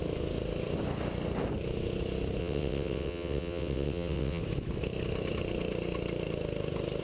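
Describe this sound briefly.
6.5 hp kart engine heard close up from a camera on the kart, running hard throughout a lap. Its pitch climbs slowly along the straights and drops sharply several times as the kart slows for corners.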